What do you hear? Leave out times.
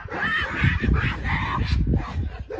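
Mountain gorillas screaming and barking in a fight between silverbacks.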